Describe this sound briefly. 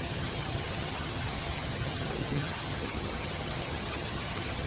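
Rushing water of a mountain stream and waterfall: a steady, unbroken hiss of falling water.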